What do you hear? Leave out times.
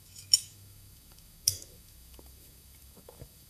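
Sparse small clicks and taps of metal screws being handled and turned in a CPU-cooler backplate bracket.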